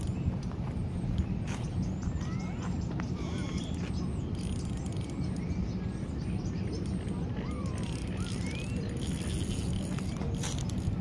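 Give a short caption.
Small birds chirping on and off over a steady low outdoor rumble, with a few faint clicks.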